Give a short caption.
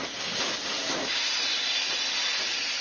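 Milking machine vacuum hissing steadily as milking units are put on cows' teats, with a steady low hum under it.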